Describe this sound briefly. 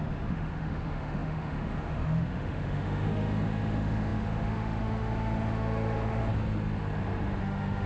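Yamaha SMax's 155 cc single-cylinder scooter engine running steadily under way, with wind rushing and buffeting over the microphone.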